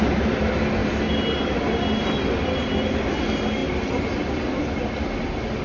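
Stadtbahn light-rail train rumbling away down the tunnel of an underground station, slowly fading. A thin high squeal rides over it from about a half to three and a half seconds in.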